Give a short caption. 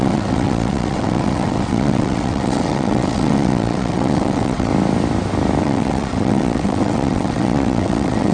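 Russian blue kitten purring softly and steadily while its paws are being massaged: a continuous low, fast-pulsing rumble.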